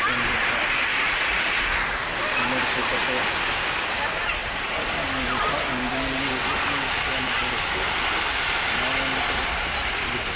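Small waves washing onto a sandy beach, the hiss of the surf dropping about two seconds in, with men's voices talking in the background.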